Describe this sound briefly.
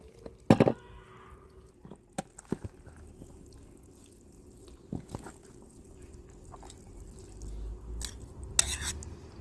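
Kitchen utensils knocking and clinking against dishes in scattered single clicks.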